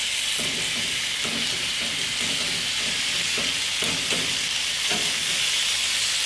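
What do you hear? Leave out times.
Pork chops sizzling and searing in a hot frying pan on a gas grill, a steady hiss throughout. Scattered short clicks and taps from metal tongs on the pan as the chops are laid in and moved.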